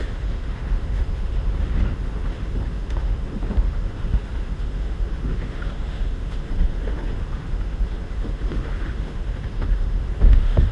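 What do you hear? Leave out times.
Kayak paddle strokes dipping and splashing in calm lagoon water, heard from on board a plastic sit-on-top kayak, over a steady low rumble.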